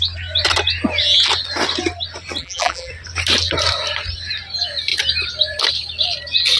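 Small birds chirping, over a series of sharp clicks and soft squelches from bamboo sticks being pushed into wet mud.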